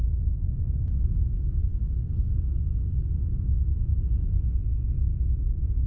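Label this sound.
train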